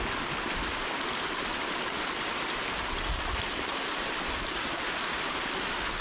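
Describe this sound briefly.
A steady rushing noise with uneven low rumbles underneath.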